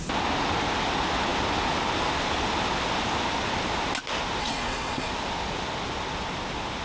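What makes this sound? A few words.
air rifle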